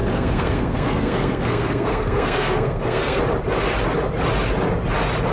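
Automatic car wash working over the car, heard from inside the cabin: water spraying and brushes scrubbing the body in a regular swishing, about two swishes a second.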